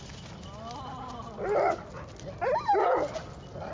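Two chocolate Labradors whining and barking excitedly at a squirrel out of reach. Faint wavering whines come first, then a short bark just before two seconds in, and the loudest, yelping bark near three seconds.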